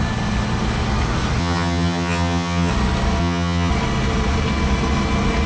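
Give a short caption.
A motor vehicle running steadily, a low engine hum with road noise, heard as from a vehicle moving along a road.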